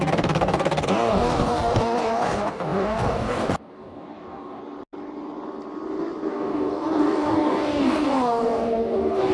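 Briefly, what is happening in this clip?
Car engines revving, the pitch climbing in long sweeps, in several short clips joined by abrupt cuts.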